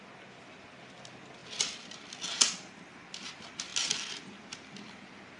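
Crystal beads clicking and rattling against a glass bowl in a few short clusters, the sharpest click about two and a half seconds in, over a faint steady hiss.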